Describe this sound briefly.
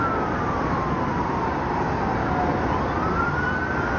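Emergency-vehicle sirens wailing up and down several times over a steady hum of city traffic.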